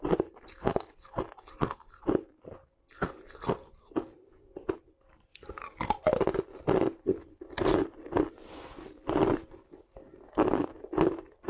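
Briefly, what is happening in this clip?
Frozen rose-shaped green ice being bitten and chewed close to the mouth.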